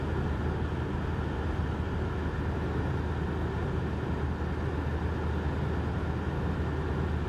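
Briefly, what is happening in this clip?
Pickup truck driving across snow-covered lake ice, heard from inside the cab: a steady low engine drone with road noise.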